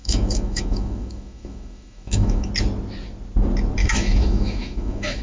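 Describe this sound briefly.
Short bursts of small clicks and scrapes from a tool and fingers working at a MacBook Pro's logic board as its cable connectors are freed, about five bursts with brief gaps between them.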